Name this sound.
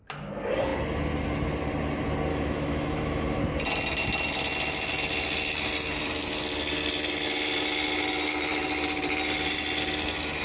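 wood lathe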